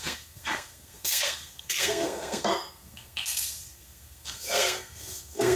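Scattered short knocks, clinks and scrapes of tools and parts being handled at a workbench, about half a dozen, with the loudest knock near the end.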